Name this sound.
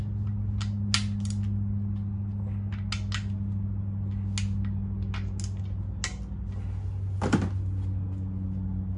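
power tool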